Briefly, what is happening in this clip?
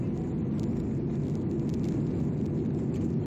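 Jet airliner's engines at takeoff thrust, heard from inside the passenger cabin as a loud, steady, deep noise during the takeoff roll and liftoff.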